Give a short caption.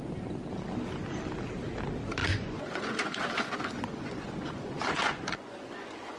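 Shop background noise with scattered clicks, knocks and rustles as small packaged items, a toothpaste tube and toothbrushes, are handled and put into a plastic shopping basket.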